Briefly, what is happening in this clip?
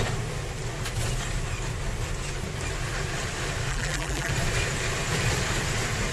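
Steady engine and road noise heard from inside a moving vehicle, mostly low-pitched and unbroken.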